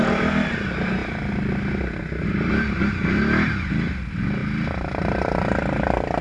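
Snorkeled ATV engine revving up and down while pushing through deep mud, its pitch dipping about three and a half seconds in and climbing again near the end, with mud and water splashing.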